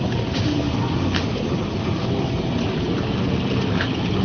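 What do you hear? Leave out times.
An old Labrador retriever's claws clicking on paving stones as it walks slowly: a few scattered sharp clicks.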